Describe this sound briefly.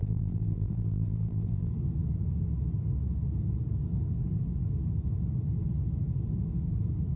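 Cabin noise of a Boeing 747-8i: a loud, steady low rumble of engines and air that does not change, with a faint steady high tone above it.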